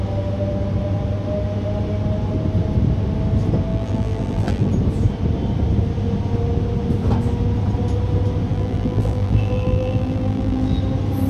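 A MEMU electric train accelerating, heard from on board: the traction motors give a whine that rises slowly in pitch over a steady rumble of wheels on rail. A couple of sharp clicks come from the wheels crossing rail joints.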